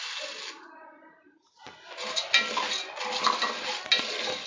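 Popcorn kernels pouring into melted butter in a pressure cooker pot, then, from about two seconds in, the kernels being stirred around the pot with rapid metallic clinks and scraping rattles.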